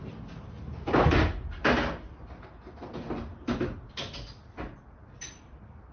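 Sockets and hand tools being rummaged through in a tool drawer or tray while hunting for the right size: a string of knocks and metal clinks, the loudest about a second in.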